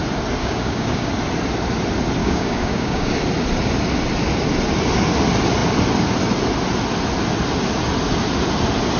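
Steady outdoor background noise, a low even rumble with no distinct events.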